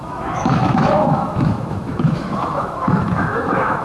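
A football thudding as it is kicked and bounced in play, about six dull knocks spread unevenly across a few seconds, over the raised voices of players and onlookers.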